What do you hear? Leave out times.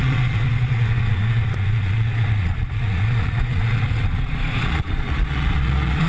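Kawasaki Ninja sport bike's engine running as the bike is ridden at road speed, heard from a camera mounted on the bike, its pitch shifting a few times with speed. Wind rushes over the camera throughout.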